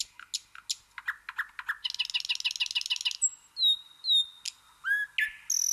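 Birds chirping and calling: a string of short, high chirps, a fast trill of repeated notes about two seconds in, then a few clear whistled notes and a sweeping call near the end.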